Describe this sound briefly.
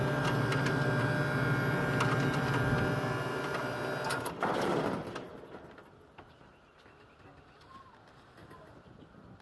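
Scotsman ice machine starting up.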